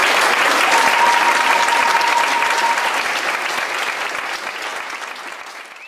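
Audience applauding, fading away steadily and cutting off just before the end. A steady high tone is held for about two seconds near the start of the applause.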